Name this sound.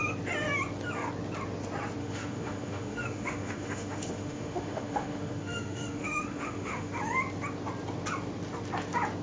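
puppy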